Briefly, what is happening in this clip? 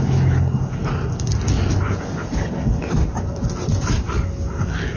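A dog breathing hard while tugging on a rope chew toy, with faint irregular clicks and scuffles.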